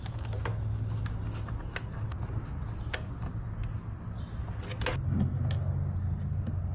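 Scattered light clicks and taps of cables and plastic plug connectors being handled and pushed into a Garmin LiveScope sonar black box, with one sharper click about five seconds in. A steady low hum runs underneath.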